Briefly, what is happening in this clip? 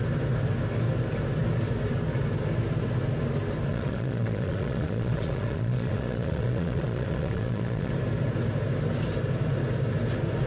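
Steady low mechanical hum from a kitchen stove running, with a few sharp clicks as chopsticks and metal tongs tap the wire grill rack over the gas burner.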